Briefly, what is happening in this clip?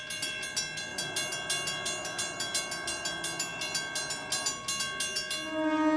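A car passes over the crossing.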